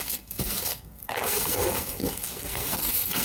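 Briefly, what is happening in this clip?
Jewelry clinking and jingling as beads, metal links and chains are handled and pulled out of a lot, with irregular small clicks and rustling.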